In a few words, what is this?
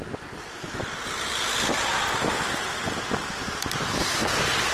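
passing traffic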